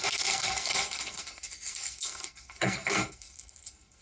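Clear plastic packaging bag rustling and crinkling, dying away over the first second or so. Then a few sharp clicks and clacks, a close pair among them, as a clear bead strap is handled.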